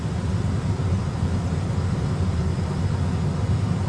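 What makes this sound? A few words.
aircraft cockpit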